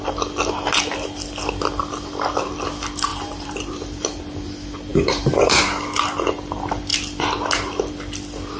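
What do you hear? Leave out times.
Close-up chewing and biting of a mouthful of rice and stew with meat: soft wet chews and small crunches.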